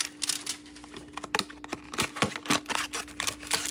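Hands opening a cardboard trading-card hanger box and pulling the stack of cards out: a run of sharp, irregular clicks and snaps of card stock and cardboard, over a faint steady hum.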